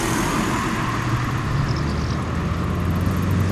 rašínovo nábřeží, House martins feeding
House martins feeding at the heavy trafic at Výtoň. Just the day of the 150th anniversary of birthday of Gustav Mahler.The Botič creek estuary is just few meters from here, and perhaps good resource of insect.